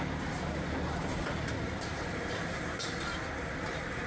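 Gas wok burner running with a steady roar, while a metal ladle clanks against the steel wok several times as fried rice is stir-fried. The loudest clank comes about three seconds in.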